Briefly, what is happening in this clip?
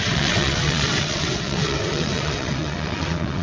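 Airbus A330 airliner's twin jet engines at takeoff power as it climbs out low overhead.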